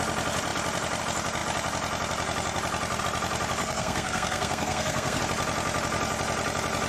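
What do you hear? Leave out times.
Farm tractor engine running steadily close by.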